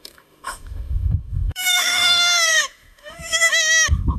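A goat bleating twice: one long call, then a shorter wavering one, over a low rumbling noise.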